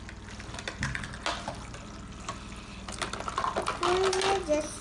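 Thin stream of water trickling from a toy sink's faucet into a plastic basin, with plastic cups and dishes clacking a few times as they are handled. A small child vocalises near the end.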